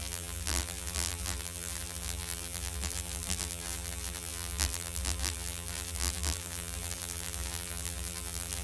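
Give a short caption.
Steady low electrical mains hum with a constant hiss, and a few faint ticks.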